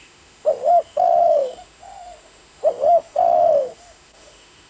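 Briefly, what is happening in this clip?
Spotted dove (tekukur) cooing.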